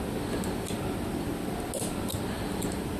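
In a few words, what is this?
lock pick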